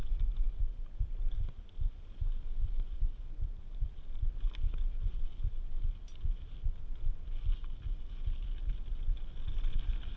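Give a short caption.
Mountain bike riding fast on a dirt singletrack: tyre rumble and wind buffeting the handlebar-mounted camera's microphone, with a few sharp clicks and knocks from the bike over the trail.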